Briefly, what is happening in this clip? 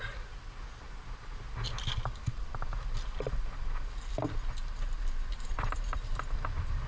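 Leaves and branches brushing and rustling against a helmet-mounted camera, with scattered clicks and scrapes of hands, shoes and climbing gear on rock, over a low rumble on the microphone.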